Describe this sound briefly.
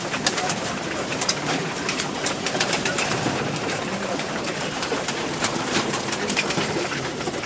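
A crowded cage of fancy pigeons cooing.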